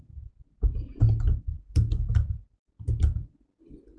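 Computer keyboard typing: short bursts of key clicks, about one cluster a second, with quiet gaps between them.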